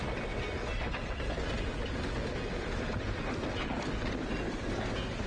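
2020 Norco Range VLT e-mountain bike rolling fast down a rough dirt trail: a steady rush of tyre and trail noise with constant rattle and clatter from the bike.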